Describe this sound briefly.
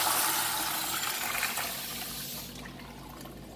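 American Standard commercial toilet flushing through its chrome flush valve.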